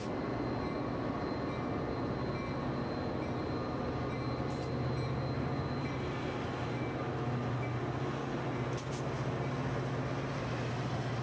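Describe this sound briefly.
Metra commuter train going by at close range: a diesel locomotive's engine drones steadily and its bilevel passenger cars' wheels rumble on the rails, with a faint high wheel squeal early on.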